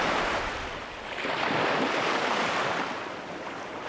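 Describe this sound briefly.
Small bay waves breaking and washing up a sandy beach.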